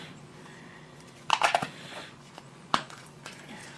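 Light handling noises of small items on a workbench. A brief cluster of rustles and clicks comes about one and a half seconds in, then single sharp clicks near three seconds and again at the end.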